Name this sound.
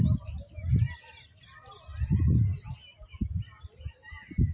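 birds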